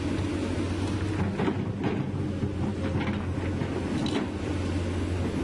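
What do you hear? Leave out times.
Komatsu PC200-8 hydraulic excavator's diesel engine running steadily under load, with a steady hum and irregular metallic knocks and clanks from the working machine.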